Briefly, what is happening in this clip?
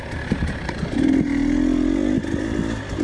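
GasGas dirt bike engine under way, its revs climbing and dropping again and again with throttle and gear changes.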